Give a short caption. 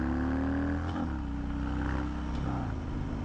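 Harley-Davidson Dyna V-twin through a Bassani Road Rage 2-into-1 exhaust, heard from the bike while riding.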